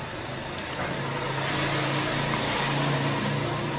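Engine of a passing motor vehicle, its sound swelling to a peak about three seconds in and then easing off.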